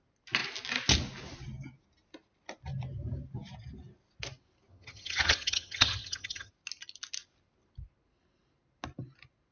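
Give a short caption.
Handling noise close to the microphone.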